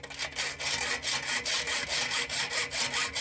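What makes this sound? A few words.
hacksaw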